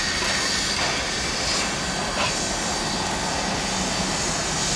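Quincy Railroad No. 2, a 2-6-2T steam tank locomotive, letting off steam: a few soft exhaust chuffs in the first couple of seconds, then a steady hiss of steam blowing from its open cylinder cocks.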